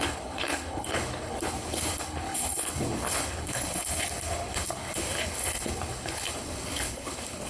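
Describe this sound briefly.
Close-miked mouth sounds of a person eating rice and mutton curry by hand.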